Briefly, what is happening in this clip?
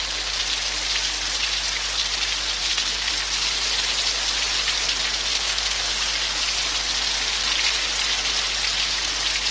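Heavy spray of water falling steadily, as from a shower.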